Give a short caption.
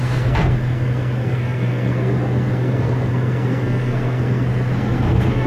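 Meitetsu 100 series electric train with Mitsubishi GTO-VVVF traction control starting off: a steady low hum.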